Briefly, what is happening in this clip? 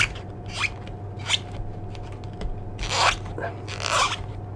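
A thumb rubbing double-sided tape off a black plastic screen frame: short scratchy rubbing strokes in irregular clusters.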